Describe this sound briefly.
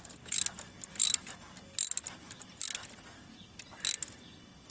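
Ratchet wrench clicking in short strokes as it turns the forcing screw of a gear puller, drawing the crankshaft gear off a Ford 4.9-litre inline-six.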